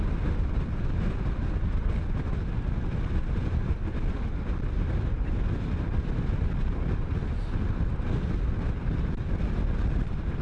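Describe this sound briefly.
Steady rush of wind and road noise from a maxi-scooter cruising at highway speed, heaviest in a low rumble of wind buffeting the microphone, with the engine's drone buried in it.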